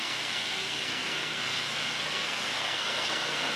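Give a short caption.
Steady, even hiss of a pond's spray fountain with a low hum beneath it.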